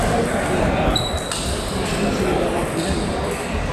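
Table tennis balls knocking on tables and bats in a busy, echoing sports hall, under a steady murmur of voices.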